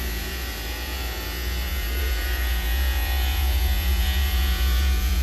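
Failing Daikin VRV hermetic inverter compressor running with a steady low hum, getting slightly louder about two seconds in. The compressor is failing and is judged done.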